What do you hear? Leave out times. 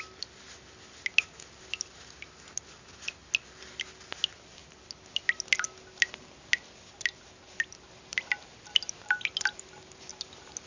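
Water dripping.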